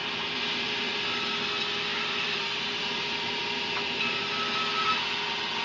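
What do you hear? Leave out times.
Band sawmill running and cutting lengthwise through a log of fibrous terap timber, a kind of wood that blunts the saw blade quickly. A continuous rasping noise of the blade in the wood, with a steady machine hum and a few small knocks.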